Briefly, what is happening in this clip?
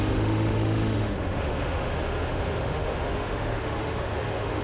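A vehicle engine running steadily, its pitch climbing and dropping a few times as it revs up and eases off.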